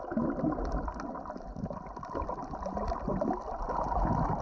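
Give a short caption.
Sea water gurgling and sloshing against the microphone of a camera at or below the surface while snorkeling.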